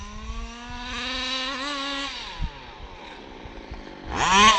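Zenoah G320 32cc two-stroke engine of a large-scale RC buggy, running through a silenced side pipe. It accelerates with a steadily rising pitch that fades about two seconds in. Near the end comes a loud, brief burst of revs whose pitch rises and then drops sharply.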